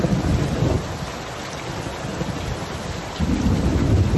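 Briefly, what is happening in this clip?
Thunderstorm ambience: steady heavy rain with low rolls of thunder swelling and fading several times.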